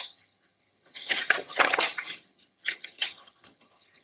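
Paper pages of a paperback book rustling as a page is turned by hand: a few short, dry rustles, the longest about a second in.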